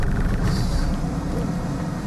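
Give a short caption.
Car driving, heard from inside the cabin.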